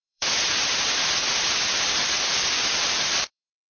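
A burst of steady static hiss, about three seconds long, that starts and cuts off suddenly.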